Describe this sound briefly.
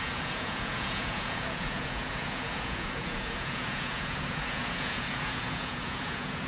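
Sikorsky VH-3D Sea King helicopter (Marine One) running on the ground, its twin turboshaft engines and turning rotor making a steady rush with a thin high whine on top.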